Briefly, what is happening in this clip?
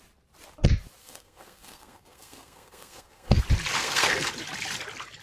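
A dull thud.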